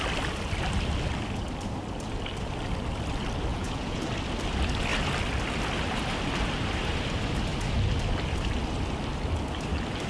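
Waves breaking and washing against a lakeshore: a steady rushing noise with a low rumble that swells now and then, loudest about eight seconds in.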